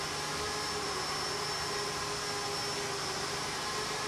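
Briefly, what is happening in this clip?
Dense, steady machinery noise with several held tones over a hissing wash.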